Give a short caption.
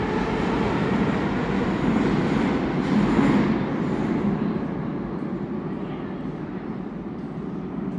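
Metro train pulling out of a station.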